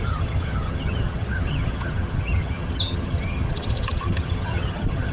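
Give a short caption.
Birds calling and chirping here and there over a steady low rumble.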